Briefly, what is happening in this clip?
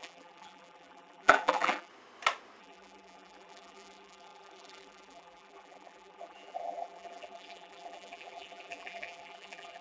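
Metal and plastic clinks and knocks as a small espresso machine's filter holder is taken off, handled and locked back in, and a glass jug is set under the spout.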